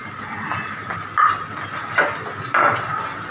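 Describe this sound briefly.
Water drops from drizzle falling onto a metal surface.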